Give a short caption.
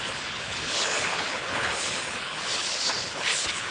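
Vacuum cleaner running: a steady rushing hiss of air, strongest in the upper range, with frequent short, sharper surges all through.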